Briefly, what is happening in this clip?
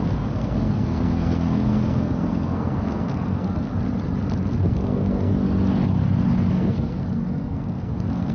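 Wind on the microphone and road noise while riding a road bike along a road with motor traffic.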